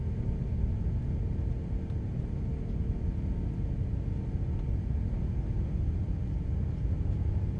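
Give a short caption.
Airbus A380 cabin sound while taxiing: the steady low rumble of its Rolls-Royce Trent 900 engines at taxi power.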